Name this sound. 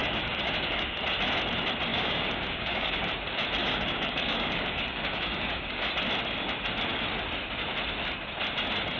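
subway train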